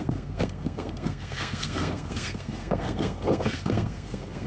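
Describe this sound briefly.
Plastic-framed cabin air filter being slid and pushed by hand into its plastic housing, with irregular scraping, rustling and sharp plastic clicks and knocks.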